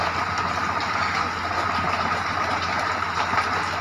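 Steady background noise: an even hiss with a low hum and a faint high whine running under it.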